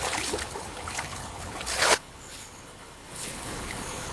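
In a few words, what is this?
water splashing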